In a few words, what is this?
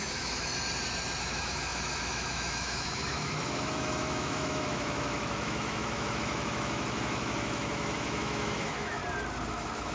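car engine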